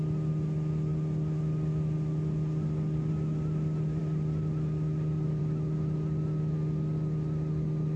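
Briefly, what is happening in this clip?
Motorboat engine running at a steady speed, a constant hum that does not change, with the rush of wind and water.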